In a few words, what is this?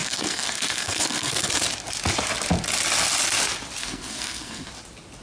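cardboard box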